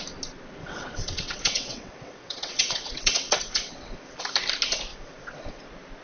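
Typing on a computer keyboard: several quick runs of keystroke clicks with short pauses between them, thinning out near the end.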